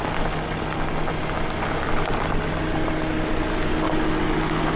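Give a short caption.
Ford Transit Nugget campervan's diesel engine running at low speed as the van is manoeuvred over a gravel pitch, a steady low hum with a little crackle.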